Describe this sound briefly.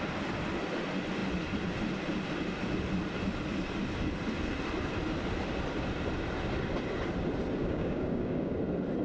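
Passenger train running along the track, a steady loud rumble of wheels on rail mixed with wind noise, heard through an open carriage window.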